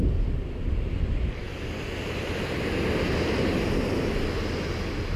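Ocean surf breaking and washing up the beach, with wind buffeting the microphone in a low rumble; the hiss of the wash swells through the middle.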